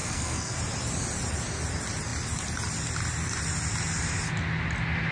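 Aerosol can of red spray paint hissing steadily as paint is sprayed onto skis, cutting off about four and a half seconds in.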